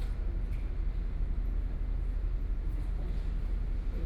Dialogue among high school students, Traffic Sound, Mobile voice, Binaural recordings, Zoom H4n+ Soundman OKM II